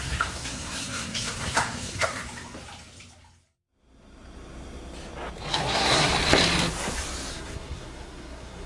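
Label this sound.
kitchen sink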